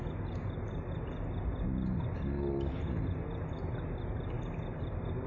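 Thin streams of water from straws set in a plastic bottle fountain splashing steadily into a basin of water, with a high, regularly pulsing chirp in the background. Two brief low tones sound about one and a half and two and a half seconds in.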